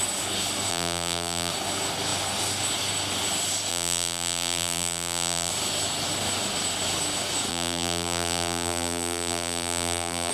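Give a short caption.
AgustaWestland AW139 air ambulance helicopter running on the ground with its rotor turning: a steady, loud turbine whine and rotor noise.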